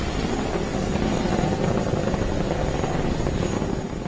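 Falcon 9 first stage's nine Merlin engines heard from the ground during ascent as a steady, low rumble.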